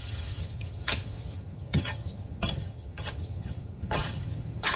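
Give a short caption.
A garden hoe chopping into soil and weeds.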